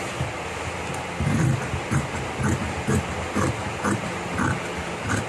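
Scissors snipping through red leather along a traced pattern line, about two cuts a second, over a steady low hum.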